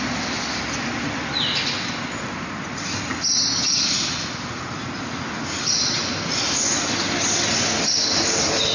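Birds chirping in short calls every second or two over a steady outdoor background hum.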